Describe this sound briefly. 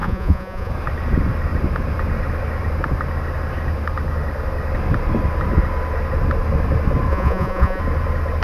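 Class 363 diesel shunting locomotive with its 600 hp Caterpillar engine running steadily as it rolls slowly away across the yard, heard as a low drone.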